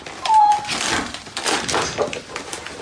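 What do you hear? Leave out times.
Hollow Easter egg shells and sweet packets being handled and opened: scattered clicks, knocks and rustling.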